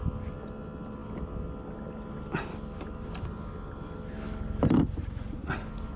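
A few knocks and clicks as a spinning reel and rod are handled aboard a plastic sit-on-top kayak, the loudest a thump about four and a half seconds in, over a steady hum.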